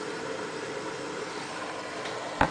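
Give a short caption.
AEG front-loading washing machine running with a steady hum in its service test cycle.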